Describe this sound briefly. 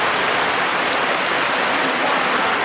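Horizontal flow wrap machine running, a steady even hiss-like noise, with light crinkling of the plastic-wrapped packs being handled.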